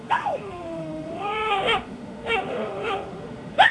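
Dog whining in long cries that slide down and up in pitch, then one short, sharp bark near the end, the loudest sound. The dog is vocalising while being cued to bark on command.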